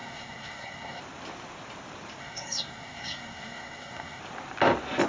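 A glass of tea set down on a hard surface: one sharp knock near the end, followed by a lighter tap.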